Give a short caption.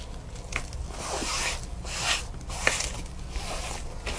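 Satin fabric and the newspaper beneath it rustling and crinkling under hands as the fabric is smoothed and pressed down over an oval foam form, with small scattered scrapes and clicks.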